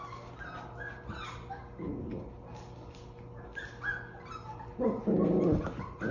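Seven-week-old Havanese puppies playing: short high whines and yips, then louder growls and barks about five seconds in.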